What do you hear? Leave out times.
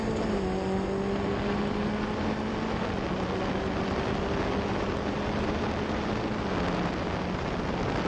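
F1600 formula race car's four-cylinder engine heard from on board, accelerating hard through the gears from the race start.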